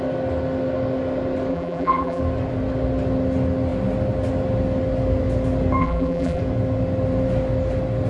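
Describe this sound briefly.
KONE MonoSpace traction elevator car travelling upward.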